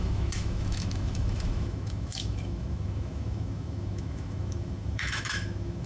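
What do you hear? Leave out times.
Raw eggs cracked and their shells pulled apart by hand over a bowl: a few short, scattered cracks and clicks.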